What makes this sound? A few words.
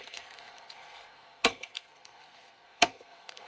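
axe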